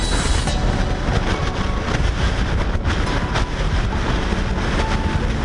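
A 4x4's engine running steadily, heard through a camera mounted on its bonnet, with wind rumbling on the microphone.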